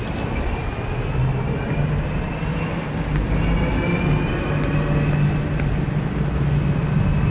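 Outdoor city ambience: a steady low hum of motor traffic with a faint high whine that slowly rises, and a few light clicks.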